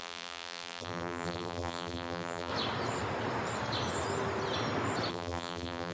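Steady light rain hiss with drops pattering. About half a second in it changes abruptly to a softer wet background with small birds chirping over and over.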